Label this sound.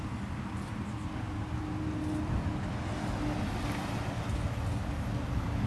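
outdoor ambience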